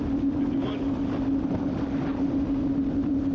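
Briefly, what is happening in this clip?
2005 Yamaha VX110 WaveRunner's four-stroke engine running at speed, a steady, unwavering drone with rushing noise beneath it.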